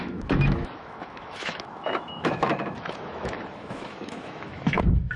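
Car door shut with a heavy thump, then clicks and two short high beeps, and a second, louder door thump near the end.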